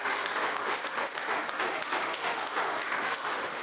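A congregation applauding: many people clapping in a dense, steady patter that begins to fade near the end.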